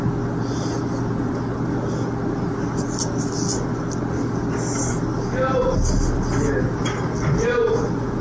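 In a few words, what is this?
room tone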